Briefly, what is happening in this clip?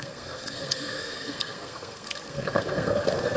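Underwater sound from a scuba diver's camera.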